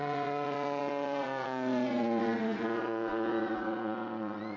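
Engine and propeller of a giant-scale RC Spitfire model flying past, a steady drone whose pitch drops about one to two seconds in as the plane goes by, then holds lower.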